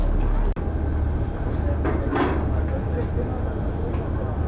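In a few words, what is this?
bus, aircraft cabin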